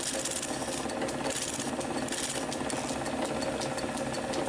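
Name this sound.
lathe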